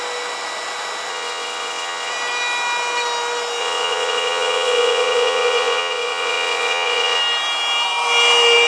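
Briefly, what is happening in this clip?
Cordless Makita router running at speed and cutting a groove into a wooden drawer front: a steady high motor whine with the hiss of the bit in the wood.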